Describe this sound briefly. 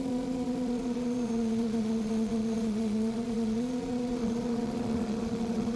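QAV540G quadcopter's motors and propellers humming steadily, picked up by its onboard camera: one even tone with a few overtones, its pitch wavering slightly with throttle.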